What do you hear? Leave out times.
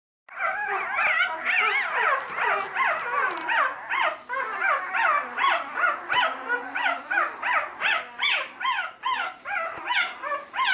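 Newborn puppies, five to fifteen days old, crying and whimpering in rapid, overlapping high-pitched squeaks.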